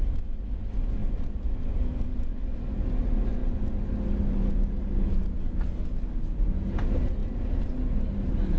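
Scania OmniCity N230UD double-deck bus's 9-litre five-cylinder diesel engine running as the bus drives along, heard from inside the passenger saloon as a steady low drone with road noise.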